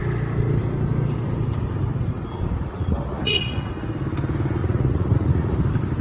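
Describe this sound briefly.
Motor scooter engines running past on the street, rising and falling as they pass.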